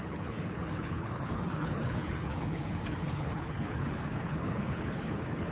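A tornado's wind: a loud, steady rushing noise with no distinct knocks or breaks.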